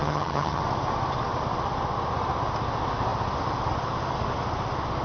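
SYM scooter's engine running steadily at low speed, under a steady rushing noise of air and road.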